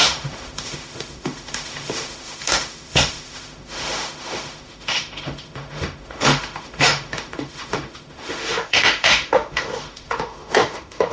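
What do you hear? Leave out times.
Handling noise from a trading-card box tin being unwrapped and opened: irregular crinkles, clicks and taps of plastic wrap, the metal tin and its lid.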